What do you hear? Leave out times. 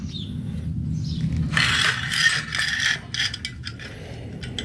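A wire grill basket and wooden snap mousetraps being handled.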